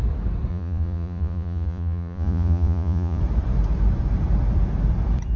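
Road and engine noise inside a moving car's cabin: a steady low rumble with a hiss of tyres and air over it. The noise gets louder about two seconds in.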